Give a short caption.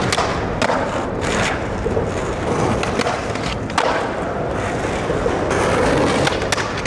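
Skateboard wheels rolling over concrete, a steady rumble broken many times by sharp clacks of the board's tail and deck hitting the ground.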